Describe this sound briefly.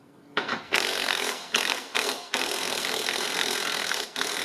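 Small impact wrench hammering loose an engine mount bolt. It starts with a few short trigger pulls.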